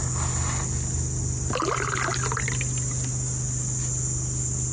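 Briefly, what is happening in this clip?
Insects chirring in a steady high drone, with scattered light clicks and knocks and a few brief rustling bursts.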